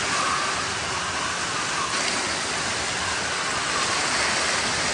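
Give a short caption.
Small waves washing onto a pebble shore.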